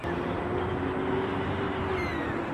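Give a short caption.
Emergency-vehicle siren wailing.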